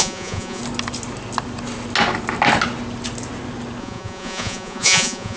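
Several short, sharp snips and squishes as bamboo skewers are pushed through the skin of a whole stuffed fish and trimmed with kitchen shears.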